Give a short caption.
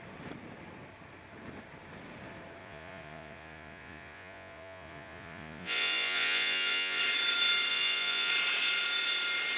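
Helicopter rotor and engine noise heard from aboard the aircraft, steady with a rapid beat, across several edited shots.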